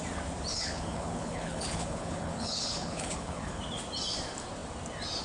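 Galahs screeching in the distance: several short, harsh, faint calls a second or two apart over a steady background hiss.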